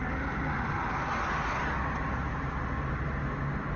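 Car driving along the road: steady engine hum and road noise.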